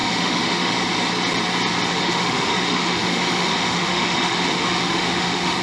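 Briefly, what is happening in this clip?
Hot air rework station blowing steadily over the board's solder pads, an even airy hiss with a faint hum.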